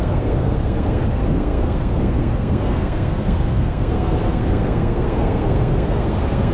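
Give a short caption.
Steady low rumble of a vehicle driving along a road: tyre and road noise mixed with wind, even in level throughout.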